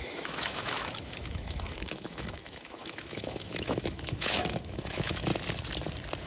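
Aluminium foil packet crinkling and crunching as it is handled and laid on a campfire's metal grill grate, in a run of irregular crackles with a louder crinkle about two-thirds of the way through.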